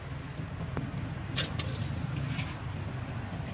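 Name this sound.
spatula on wok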